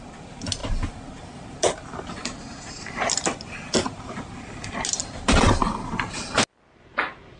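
Pizza cutter wheel rolling through dough and clicking and tapping against the benchtop, a scatter of sharp clicks with the loudest cluster about five seconds in. The sound cuts out abruptly near the end, followed by one more click.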